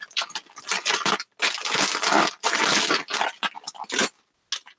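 Plastic poly mailer crinkling and crackling in irregular bursts as it is handled; super crinkly. It stops about four seconds in, leaving a few light clicks.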